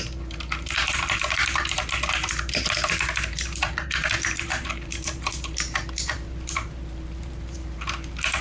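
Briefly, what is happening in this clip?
Fast typing on a backlit mechanical computer keyboard.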